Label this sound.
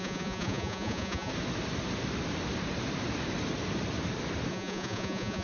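balloon burner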